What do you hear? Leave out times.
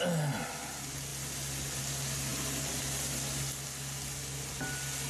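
Vegetables and meat sizzling in a hot frying pan while being stirred and turned with a wooden spatula, with scrapes and knocks of the spatula against the pan.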